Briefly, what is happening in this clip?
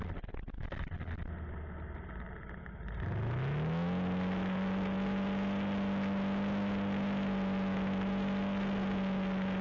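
Quad bike (ATV) engine under a rider, speeding up and easing off over rough ground.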